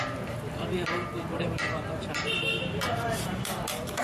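Metal spatula clacking and scraping on a flat tawa griddle while tossing tawa idli pieces in spice masala: about eight sharp strikes at irregular intervals, over light sizzling.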